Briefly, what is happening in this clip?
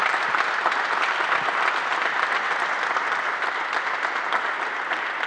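Audience applauding.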